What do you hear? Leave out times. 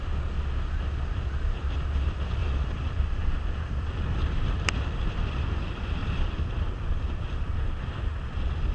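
Wind rushing over a helmet-mounted microphone on a moving Suzuki GZ150 motorcycle, a steady deep rumble.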